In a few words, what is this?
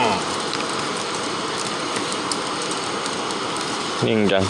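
frying egg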